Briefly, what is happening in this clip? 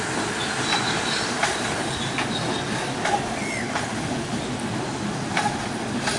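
A Class 450 Desiro electric multiple unit running past, a steady rumble of its wheels on the rails with scattered clicks.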